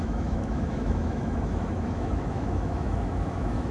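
Steady low rumble of a car travelling at highway speed, tyre and wind noise heard from inside the moving vehicle.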